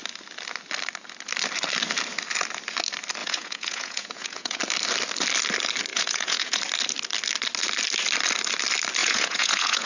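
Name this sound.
snack wrapper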